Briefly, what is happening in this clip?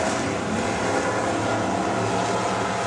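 A pack of stock cars racing on a dirt oval, many engines running hard at once. Loud and steady, with several engine pitches wavering over one another as the cars go through the turn.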